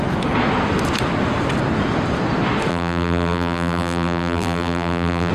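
Steady outdoor city traffic din, with a sharp click about half a second in and a fainter one later.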